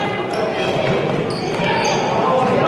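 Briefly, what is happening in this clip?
Basketball being dribbled on a hardwood gym floor, with sneakers squeaking and kids and spectators calling out, all echoing in the large gym.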